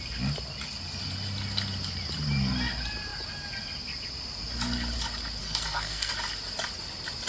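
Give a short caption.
Steady high insect drone with a few faint bird chirps.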